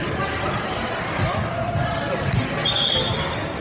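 Sharp volleyball impacts echoing in a gym hall: one about two and a half seconds in and another near the end, over players' chatter. A brief high tone sounds around three seconds.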